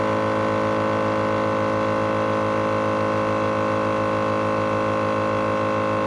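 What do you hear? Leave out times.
Thumper Max Dual MkII portable air compressor running steadily under load, inflating a 4x4 tyre, with a constant pitched motor-and-pump hum.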